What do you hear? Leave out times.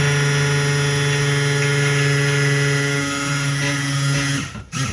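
Stick blender running steadily in a pitcher of oils and lye solution, mixing raw soap batter toward trace.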